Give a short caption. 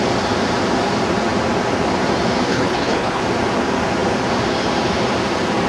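Waterfall heard from its lookout: a steady, even rushing noise with no breaks.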